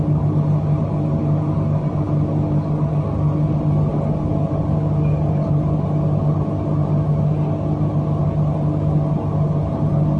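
Steady machine hum with a few held low tones, unchanging throughout.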